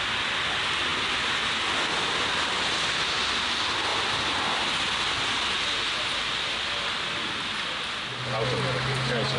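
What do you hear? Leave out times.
Steady outdoor wind noise with faint background voices.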